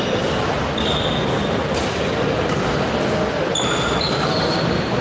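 Court shoes squeaking several times on the badminton court surface, each squeak short and high, with a few sharp knocks, the clearest about three and a half seconds in, over the steady background noise of a large sports hall.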